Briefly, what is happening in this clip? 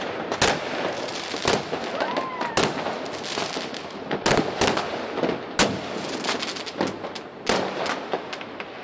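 Fireworks and firecrackers going off all around: about a dozen sharp bangs at irregular intervals over continuous crackling.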